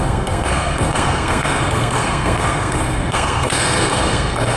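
Table tennis rally: a celluloid ball clicking off rubber paddles and the table in a string of sharp hits, the loudest nearly three and a half seconds in.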